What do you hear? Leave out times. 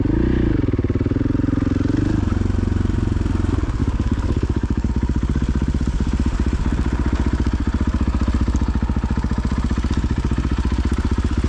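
KTM 500 EXC-F dirt bike's single-cylinder four-stroke engine being ridden on a trail, its revs rising and falling repeatedly with the throttle.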